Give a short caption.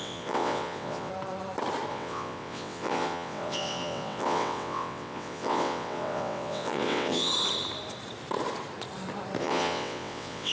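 A long hard-court tennis rally.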